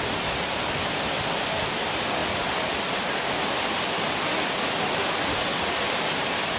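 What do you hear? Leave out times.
Heavy thunderstorm downpour: a steady, even rush of rain.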